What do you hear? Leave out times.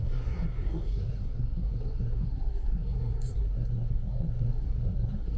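Steady low rumble of engine and road noise heard from inside a moving road vehicle.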